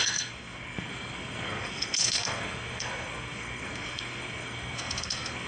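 Small metal carburetor parts clinking and clicking as they are handled and separated by hand: a clink at the start, a short cluster about one and a half seconds in, and a few light clicks near the end, over a faint steady hum.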